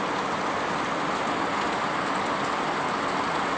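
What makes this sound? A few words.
rain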